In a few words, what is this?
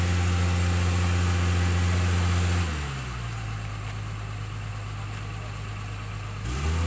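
excavator engine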